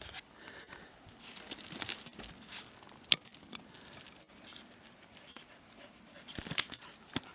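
Border collies panting as they run back up the path near the end, over irregular crunching footsteps on a gravel path. One sharp click about halfway through is the loudest sound.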